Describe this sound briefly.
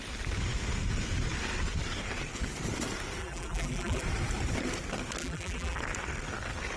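Mountain bike rolling fast down a dirt and gravel singletrack: a steady noise of tyres on the trail, with scattered rattles and sharp knocks of the bike over rocks.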